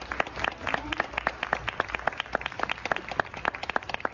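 Audience applauding, a dense patter of claps that thins to scattered single claps and cuts off near the end.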